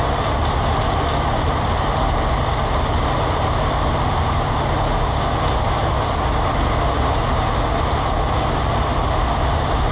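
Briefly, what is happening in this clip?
Cabin noise inside a KMB Alexander Dennis Enviro500 MMC double-decker bus cruising at a steady speed through a road tunnel: the Cummins L9 diesel engine and the tyres give a loud, constant low rumble that holds level, with no gear changes or braking.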